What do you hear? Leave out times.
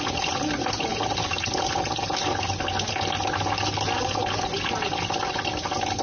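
Wort running out of a hose into a plastic bucket, a continuous trickling and splashing, over a steady hum.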